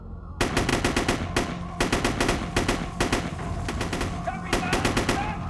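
Automatic gunfire: several rapid bursts of about ten shots a second, starting about half a second in, over a low steady rumble.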